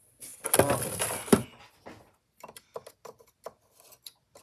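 Handling noise: about a second of rustling and scraping, then a run of light, irregular clicks and taps as the plastic cassette player and its surroundings are handled during cleaning.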